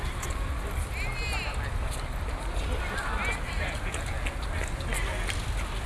新生公園, Taipei EXPO Park - Walking through the park
Walking through the park, Traffic Sound, Aircraft flying through, Jogging game, Binaural recordings, ( Keep the volume slightly larger opening )Zoom H4n+ Soundman OKM II